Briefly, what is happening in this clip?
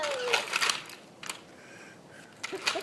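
A toddler's plastic toy roller skates clattering and scraping over pavement in irregular clicks as she is walked along, mixed with shuffling footsteps.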